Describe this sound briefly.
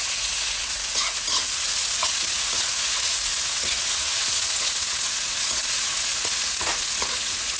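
Sliced onion, scallion and peppers sizzling in a little hot oil in a frying pan, stirred with a metal spoon that scrapes and taps against the pan.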